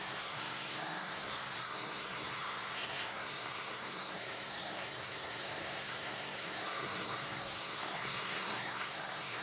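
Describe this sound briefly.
A large flock of edible-nest swiftlets twittering together in a dense, high-pitched chatter that never lets up.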